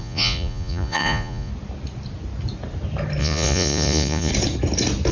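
A small child slurping soup loudly off a metal spoon, in one long slurp from about two and a half seconds in. A spoon clinks against the bowl about half a second in.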